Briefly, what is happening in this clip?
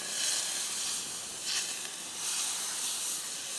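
Butter sizzling and hissing in a very hot stainless-steel fry pan on a portable gas stove as it is swirled around the pan.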